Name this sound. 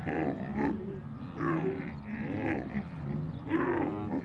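animals and birds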